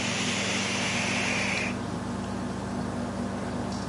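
A drag on a Dark Horse clone rebuildable dripping atomizer with its airflow wide open: a steady hiss of drawn air and firing coil for about two seconds, then it stops.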